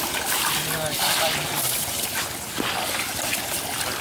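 Water sloshing and splashing as people wade through a shallow muddy pond and plunge bamboo polo fish traps into it, with a louder splash about a second in and a sharp click just before three seconds.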